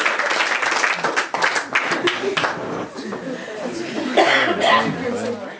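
A small group applauding, the claps thinning out and stopping about two and a half seconds in, followed by several voices talking; the sound cuts off abruptly at the very end.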